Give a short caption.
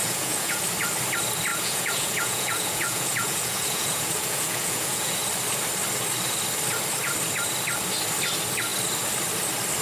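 Insects calling.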